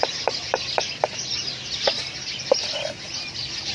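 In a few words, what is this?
cleaver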